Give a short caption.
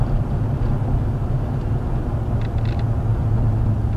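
A car driving at low town speed, heard from inside the cabin: a steady low rumble of engine and road noise.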